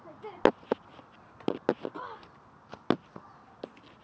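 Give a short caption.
Handling noise from a handheld camera: irregular sharp clicks and knocks scattered throughout, with faint talking in the background.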